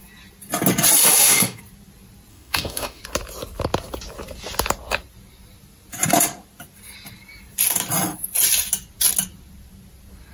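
Boiled eggs and their broken shell being handled by hand: several short spells of crackling and rustling with small clicks. One sharp knock, the loudest sound, comes about six seconds in.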